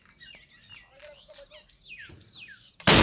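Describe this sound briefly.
Small birds chirping with quick falling calls.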